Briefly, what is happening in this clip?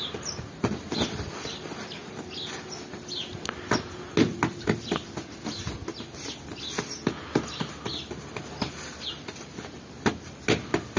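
Small birds chirping over and over in short high calls, with a few sharp knocks in between.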